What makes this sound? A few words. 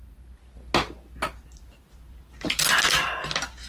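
shellfish shells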